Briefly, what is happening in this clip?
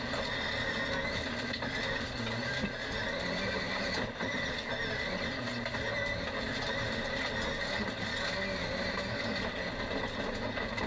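Touring autocross race car's engine heard from inside the cockpit under hard driving, its pitch climbing again and again as it revs up through the gears.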